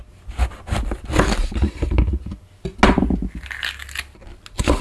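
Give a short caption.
An onion being shaved thin on a plastic hand slicer into a glass bowl: a fast run of rasping strokes. Later, a kitchen knife cuts a green bell pepper into thin strips on a wooden cutting board.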